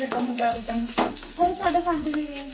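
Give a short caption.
Sliced onions and green chillies sizzling as they fry in oil in an aluminium pan, stirred with a metal slotted spoon that clicks and scrapes against the pan now and then. A voice is faintly heard underneath.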